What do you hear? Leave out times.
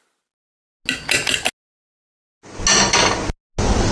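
Small ceramic bowls set down on a stone countertop.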